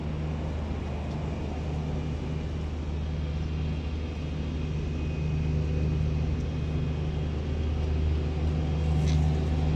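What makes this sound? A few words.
engine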